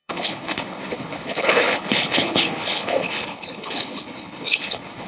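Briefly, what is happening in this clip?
Plastic spatula scraping and tapping on a concrete floor as resin mortar is spread and smoothed over cracks: scattered short scrapes and clicks.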